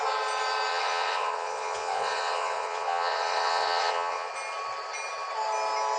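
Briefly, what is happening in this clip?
Model diesel locomotive sound from a small speaker: a steady engine note, with a multi-chime air horn sounding two long blasts, a short one and a long one, the grade-crossing signal.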